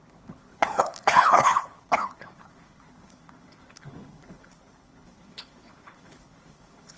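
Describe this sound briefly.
A person chewing a mouthful of chewy sweet bar.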